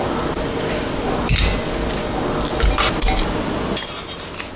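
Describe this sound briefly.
Soft squishy handling and a few knocks as peeled mandarin segments sit in a glass measuring jug and a stick blender is set into it.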